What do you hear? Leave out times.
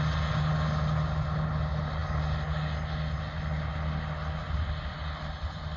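Claas Crop Tiger 40 combine harvester running steadily while harvesting dry maize.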